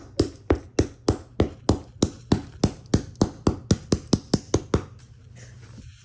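Rapid, evenly spaced hard plastic knocks, about four a second, as a yellow plastic tool is struck repeatedly against small plastic pieces to smash them. The knocking stops about five seconds in.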